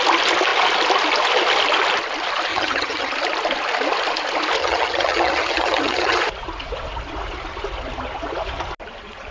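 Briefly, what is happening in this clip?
Small woodland brook running and trickling under a log bridge, a steady rush of water whose loudness steps up and down abruptly a few times.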